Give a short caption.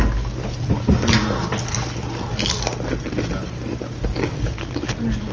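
Popped popcorn crunching in a run of small, irregular crackles, close to the microphone.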